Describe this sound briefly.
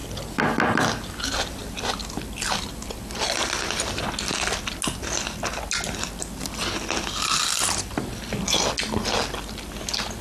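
Two people biting into and chewing crisp unripe green cherry plums (alcha), with irregular crunches throughout.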